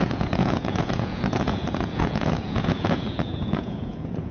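Fireworks display: a dense, rapid barrage of aerial shell bursts and crackling bangs, several a second, with a faint high whistle falling slightly in pitch through the middle.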